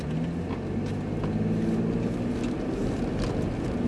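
Car engine pulling as the vehicle accelerates, its pitch rising over the first couple of seconds and then holding steady, with road rumble underneath.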